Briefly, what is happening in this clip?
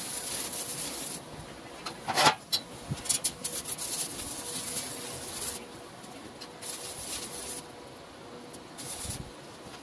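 Stick-welding arc crackling and hissing in several short bursts as joints of a steel tube frame are welded, with a couple of sharp metal knocks in between.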